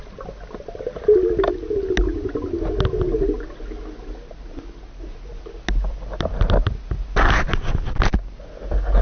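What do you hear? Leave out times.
Underwater noise recorded by a diver's camera: a few loud bursts of bubbling, rushing water.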